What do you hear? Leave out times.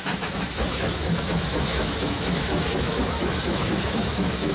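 Steam locomotives working under power, their exhaust chuffing in a rapid, even beat.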